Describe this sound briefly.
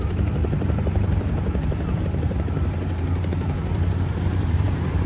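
Helicopter running steadily with a low drone, growing slightly louder.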